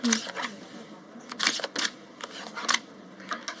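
Playing cards being drawn from a dealing shoe and laid on a baccarat table: a series of short, crisp card slides and snaps, most of them from about one and a half seconds in.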